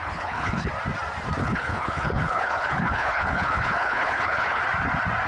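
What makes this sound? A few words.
geese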